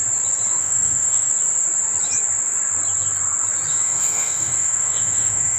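A steady, high-pitched insect trill that holds one unbroken pitch throughout.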